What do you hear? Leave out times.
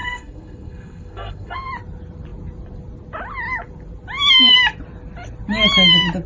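A very young kitten mewing repeatedly: about eight short, high, thin cries that rise and fall in pitch.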